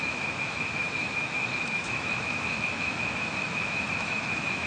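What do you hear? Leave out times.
Night insects chirring.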